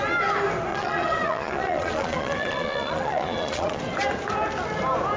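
Several voices shouting and calling over one another on a football pitch, players and touchline staff, with a few sharp knocks in between.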